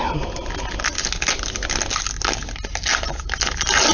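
Foil trading-card pack wrappers crinkling in the hands and a pack being torn open, a dense run of sharp crackles.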